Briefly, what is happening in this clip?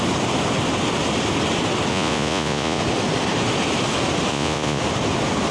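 Ocean surf, a steady, even wash of waves with no separate breaking crashes standing out.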